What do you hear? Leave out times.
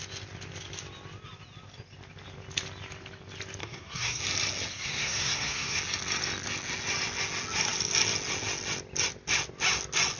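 Fishing reel drag buzzing as a hooked fish pulls line off against the bent rod.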